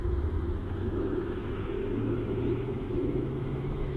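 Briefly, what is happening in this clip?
A car driving on a road, heard as a steady low rumble.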